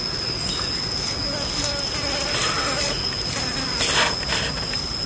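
Insects droning steadily at one high pitch, with a few brief soft scrapes as a knife slices through raw salmon.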